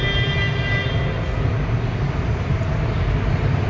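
Steady low background hum, with faint thin high tones fading out in the first second and a half.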